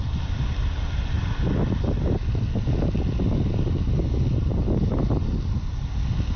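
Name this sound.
wind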